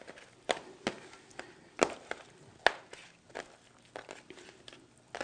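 Raw whiting being turned over and laid back down on a metal sheet pan by hand: a string of irregular light taps and soft wet slaps against the tray. The sharpest come about half a second in and around one and a half and two and a half seconds in.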